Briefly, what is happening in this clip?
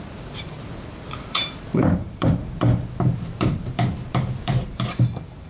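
Sawdust-and-glue wood filler being worked on a wooden board.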